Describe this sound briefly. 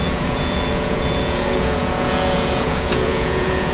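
Skid steer engine running steadily under work.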